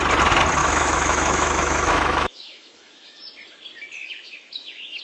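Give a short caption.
Tractor engine running steadily.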